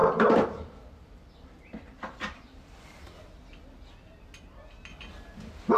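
A dog barking, a short run of barks at the start and another bark near the end. Faint metallic clicks and taps come in between as brake parts are handled at the wheel hub.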